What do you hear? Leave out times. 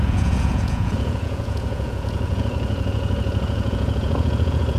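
Motorcycle engine running at low road speed, heard from the bike's own camera with wind and road noise; the engine note shifts a few times as the rider changes speed.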